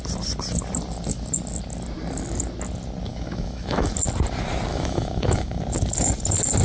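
A Scottish Fold kitten plays with a feather wand toy on a leather couch: irregular rattling and rustling from the wand and feathers, with soft thumps as the kitten pounces, the loudest about four seconds in and again near the end.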